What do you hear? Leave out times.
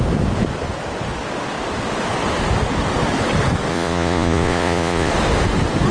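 Surf washing onto a sandy beach as a steady rush, with wind buffeting the microphone in low, irregular gusts.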